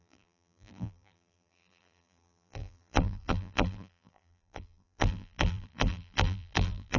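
Hammer blows driving a steel nail into the edge of a weathered wooden board: about a dozen sharp strikes at two to three a second, each with a short metallic ring, starting about two and a half seconds in with a brief pause midway. Before them come a few light taps as the nail is set.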